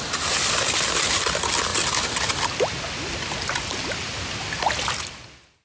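Dishes being washed in a stream: a plastic plate scrubbed with snow and swished and dipped in the flowing water, with scraping, clicks and splashing over the steady rush of the stream. The sound fades out to silence near the end.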